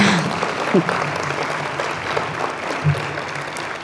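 Audience applauding steadily, with a brief voice sounding at the start and again about a second in.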